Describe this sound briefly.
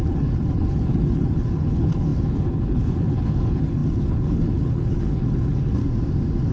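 Boeing 777-200ER's GE90 turbofan engines at takeoff power, heard inside the cabin as a loud, steady, deep rumble of the takeoff roll.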